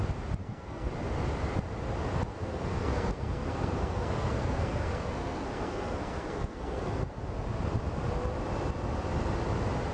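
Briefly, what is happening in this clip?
Heavy wind noise buffeting the microphone of a helmet camera on a moving motor scooter, with the scooter's engine faintly audible beneath as a hum that wavers in pitch.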